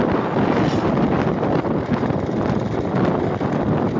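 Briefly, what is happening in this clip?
Heavy wind buffeting on the microphone from travelling in the open along a dirt road, over a vehicle's running engine.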